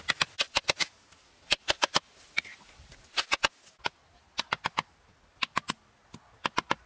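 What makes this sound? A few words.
stone tapping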